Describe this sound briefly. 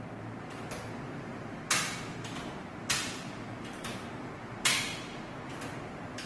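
Miniature circuit breakers in an electrical distribution board being switched on one after another to test the repaired wiring: a series of sharp clicks.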